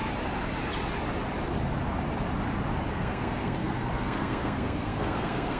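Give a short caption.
Steady city street traffic noise, cars passing, with three brief clicks along the way.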